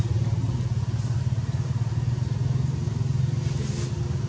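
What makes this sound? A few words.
vehicle engine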